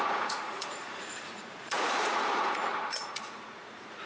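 A Sig Sauer P220 .45 ACP pistol fires once about two seconds in, the shot echoing through an indoor range. Several lighter, sharp clinks come before and after the shot.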